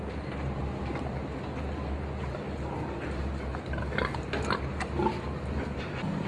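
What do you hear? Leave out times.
Pigs calling in a confinement barn of metal sow crates, over a steady low mechanical hum.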